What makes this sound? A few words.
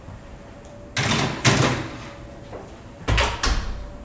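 oven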